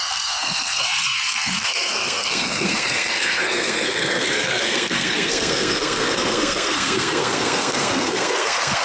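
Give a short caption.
Squid and shrimp sizzling in a bubbling chili sauce: a steady hiss.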